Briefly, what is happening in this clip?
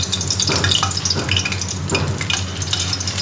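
Tofu blocks sizzling in hot oil in a stainless steel wok, the oil crackling steadily with many small pops while metal tongs lift the pieces out.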